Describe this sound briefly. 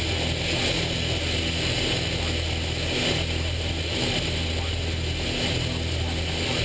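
Cabin drone of a Piper Seneca II's two turbocharged six-cylinder piston engines and propellers, both running in cruise. The low drone rises and falls in a slow, regular throb, the beat of the two propellers turning at slightly different speeds.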